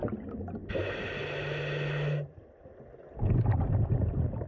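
Scuba diver breathing through a regulator. A hissing inhalation with a steady low whine lasts about a second and a half, and after a short pause comes a second of bubbling exhaled air.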